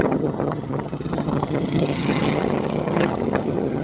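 Wind buffeting the microphone of a camera on a moving bicycle, with road rattle throughout. About two seconds in, a motor vehicle's engine briefly joins it.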